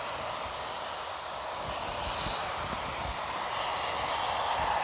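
Field insects trilling on one high, steady, unbroken note, with faint low bumps underneath.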